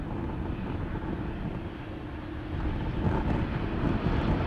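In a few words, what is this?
jet airliner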